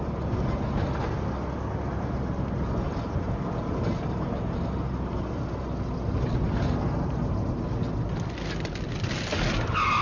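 Steady low rumble of a car's engine and road noise, recorded by a dashcam inside the car. About nine and a half seconds in, a louder harsh noise with a brief squeal comes in, and then the sound cuts off abruptly.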